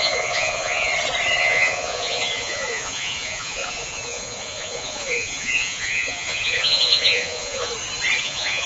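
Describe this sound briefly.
Forest wildlife ambience.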